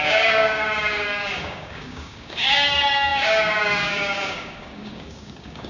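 A flock of sheep bleating: two long bouts of several overlapping bleats, the second beginning just under three seconds in.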